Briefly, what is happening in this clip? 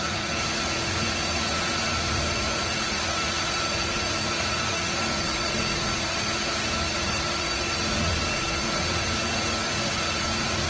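Cordless DeWalt drill running steadily at medium speed with light feed pressure, its quarter-inch bit cutting through half-inch steel and throwing chips. The sound is a steady whine at several fixed pitches over a hiss.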